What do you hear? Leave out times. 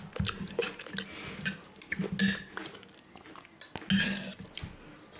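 Close-miked chewing, biting and mouth sounds of a person eating Swedish meatloaf and boiled potatoes, in irregular bursts. Knife and fork click and scrape against a ceramic plate between bites.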